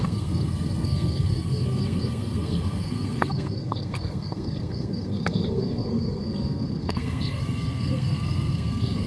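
Insects chirping, a high pulse repeating about four times a second, over a steady low rumble, with a few sharp clicks.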